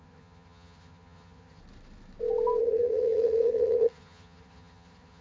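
Telephone ringback tone of an outgoing call: a single steady tone lasting under two seconds, the ring heard while waiting for the other end to answer. It sounds over a low steady cabin hum.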